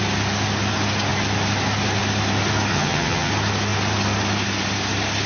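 Valasumani multicrop thresher running steadily while threshing: a constant low drone under a loud, even rushing noise.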